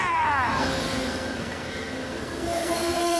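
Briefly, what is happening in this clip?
Amtrak Genesis locomotive 822 and its Northeast Regional train pulling into a station.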